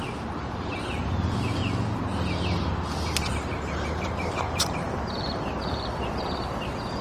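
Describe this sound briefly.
Small birds chirping over and over in short, high notes.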